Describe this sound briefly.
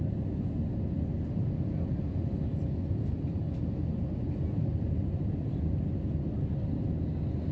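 Jet airliner cabin noise during the climb after takeoff.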